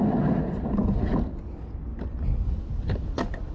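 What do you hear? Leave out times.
Equipment being handled and moved by hand, with scattered knocks and clatter.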